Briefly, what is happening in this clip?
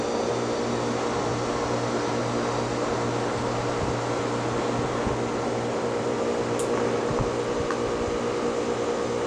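Southern Fan Co. Tara ceiling fan running below its top speed: a steady motor hum with a rush of air from the spinning blades, and an occasional faint tick.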